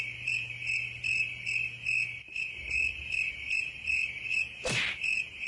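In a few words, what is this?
cricket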